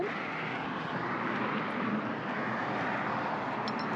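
Steady rush of background noise from traffic passing on the bridge road, with a brief rising voice sound at the very start.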